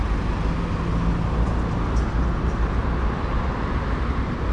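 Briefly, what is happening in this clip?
Steady road traffic on a busy city avenue, cars and buses passing with a constant low rumble.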